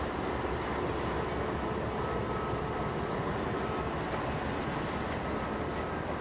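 Norfolk Southern diesel-electric locomotives passing at close range, engines running and wheels rolling on the rails as a loud, steady rumble.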